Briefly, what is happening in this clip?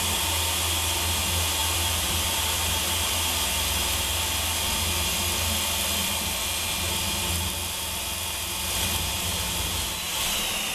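Electric drill spinning a square wooden stick through a homemade rounding jig, whose carbide tips cut from an old circular-saw blade shave it into an 8 mm dowel. It makes a steady hissing shaving sound over the hum of the drill motor.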